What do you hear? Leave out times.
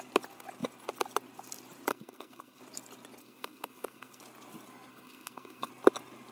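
Scattered sharp taps and scratches of a pointed hand tool digging and scraping into an earth bank at a wild bee nest, with soil crumbling away.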